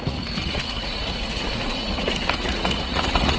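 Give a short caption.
Mountain bike rolling fast down a dry dirt trail: tyres running over dirt and the bike rattling, with frequent short knocks over bumps, heard through a handlebar-mounted GoPro.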